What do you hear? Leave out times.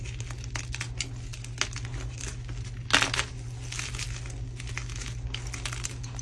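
Dyed gym chalk block broken and crushed by hand: dry crunching and crumbling throughout, with a few louder cracks as chunks snap.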